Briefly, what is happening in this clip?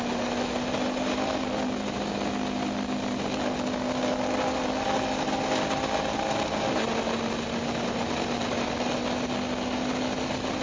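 Volvo S60 Challenge race car's five-cylinder engine running hard at speed, heard inside the stripped, roll-caged cabin.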